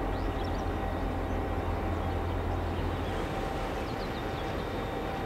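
Low rumble of a tugboat's and a cargo ship's diesel engines passing on the water, easing off about three and a half seconds in, over a steady thin hum. A few faint, short, high bird chirps.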